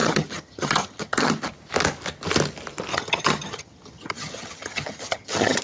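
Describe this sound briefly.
Hands pressing, squishing and stretching slime: crisp crackling and popping of the slime and its trapped air.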